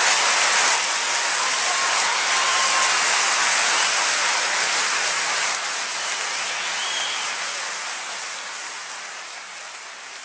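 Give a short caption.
Large audience applauding.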